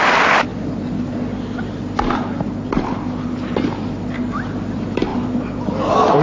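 Crowd applause that cuts off abruptly, then four sharp racket-on-ball strikes of a tennis rally on a grass court over a faint steady hum, then crowd applause swelling up again near the end.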